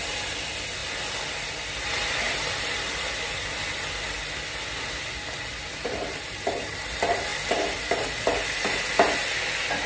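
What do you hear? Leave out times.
Food frying in hot oil in a pot on the stove: a steady sizzling hiss.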